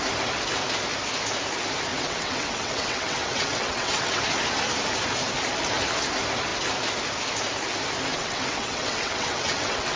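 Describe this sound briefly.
Torrential downpour: heavy rain falling steadily, a dense, even hiss with no breaks.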